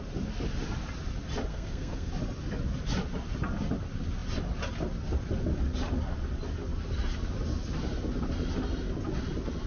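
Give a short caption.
Class 52 steam locomotive pulling away from a stand on a slight upgrade.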